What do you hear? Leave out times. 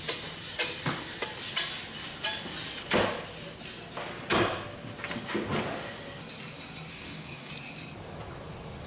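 A large knife working through a whole yellowfin tuna on a plastic cutting board: sharp knocks and scraping.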